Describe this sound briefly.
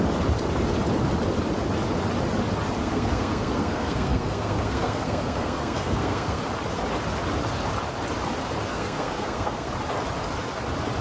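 Heavy rain pouring down steadily: a dense, unbroken rushing hiss.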